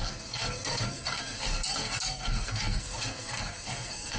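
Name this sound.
stirring spatula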